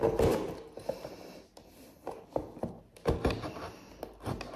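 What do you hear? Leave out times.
Irregular thunks and rustles of small objects being handled and set down, with some crinkling of plastic packaging.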